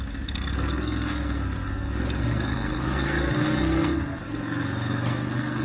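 Suzuki Steed 400's V-twin engine pulling away on a ride, its note rising steadily for a few seconds, dropping sharply about three and a half seconds in as it shifts up a gear, then running steadily.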